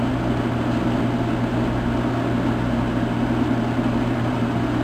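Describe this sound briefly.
Steady background hum with an even hiss over it, unchanging throughout, with no distinct events.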